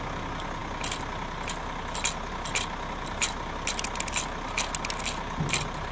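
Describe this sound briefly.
Garbage truck sound.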